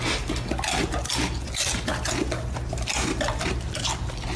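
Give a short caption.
Dog licking.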